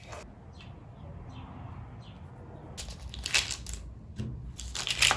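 Two bursts of crinkling and grainy rustling, about two and a half and four and a half seconds in, as soft lemon lokum pieces are peeled off baking paper and rolled in granulated sugar.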